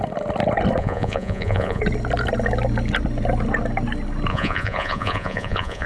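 Underwater sound on a reef, heard through a submerged camera. There is a steady low rumble of moving water, building about half a second in, under a dense crackle of short clicks.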